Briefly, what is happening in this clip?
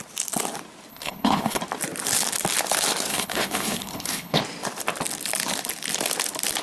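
Plastic shrink-wrap being torn and crinkled off a DVD case, in uneven bursts of crackling, with a few sharp clicks.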